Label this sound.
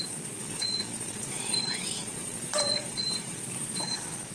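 medical monitor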